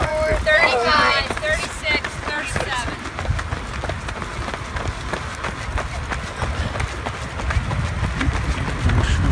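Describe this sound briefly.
Footfalls of a small pack of runners on a rubberised running track, under a steady rumble of wind buffeting a moving microphone.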